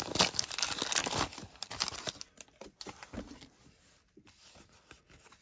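A 1989 Donruss baseball card wax pack being torn open: the paper wrapper tears and crinkles for about the first two and a half seconds, then fainter rustling as the cards are handled.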